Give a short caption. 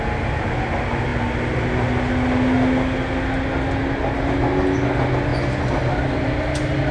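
Interior running sound of a Sotetsu New 7000 series electric train heard from above its GTO-VVVF inverter: steady wheel and rail rumble.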